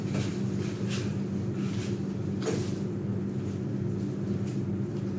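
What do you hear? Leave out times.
A steady low hum throughout, with scattered short rustles and light knocks as stems and florist's materials are handled.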